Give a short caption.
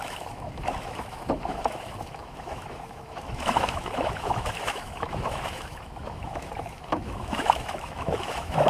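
Paddles splashing and water lapping around a war canoe, in irregular splashes rather than a steady stroke rhythm, over a low rumble of wind on the microphone.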